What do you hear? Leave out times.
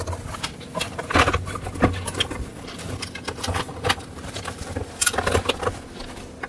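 Scattered small clicks, taps and knocks from hands handling a Husqvarna Viking Designer SE sewing machine and its parts on a workbench: a circuit board set down.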